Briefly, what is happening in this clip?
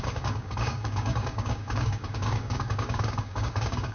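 Turbocharged car engine idling steadily, heard close to the exhaust tip, with a low, even note and no revving.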